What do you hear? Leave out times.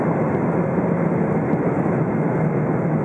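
Steady cabin noise inside a Boeing 777-300ER in flight: the even rush of airflow and the GE90 engines heard through the fuselage.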